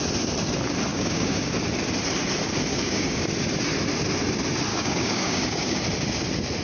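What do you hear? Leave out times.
Rough sea surf breaking and foaming up the sand at the water's edge.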